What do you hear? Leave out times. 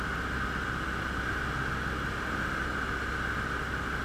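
Robin DR400 light aircraft's piston engine and propeller running steadily in cruise flight, heard from inside the cockpit.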